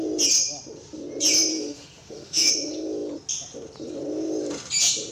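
Male merpater, a pigeon–dove hybrid, cooing over and over, one rolling coo about every second, with short high chirps at the start of most coos. This is the courtship cooing of a male that is driving (giring) the female.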